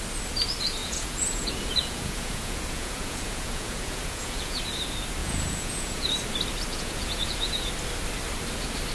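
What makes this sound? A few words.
bird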